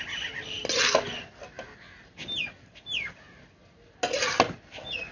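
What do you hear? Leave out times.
Steel slotted skimmer scraping against a metal karahi in a few separate strokes as dry, crumbly khoya is scooped out. Birds chirp repeatedly in the background with short falling calls.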